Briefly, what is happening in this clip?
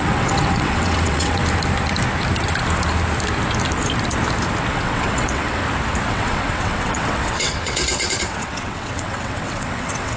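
Starch water being poured from a bowl through a fine-mesh stainless steel strainer into a steel pot, straining it off the gluten: a steady pouring trickle.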